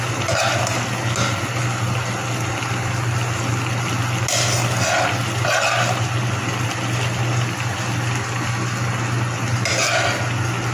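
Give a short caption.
Rice and vegetables sizzling and cooking in a pan on a gas burner, with a steady low hum underneath.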